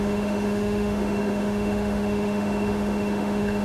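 Steady low electrical hum with a faint high whine above it: the recording's background room tone.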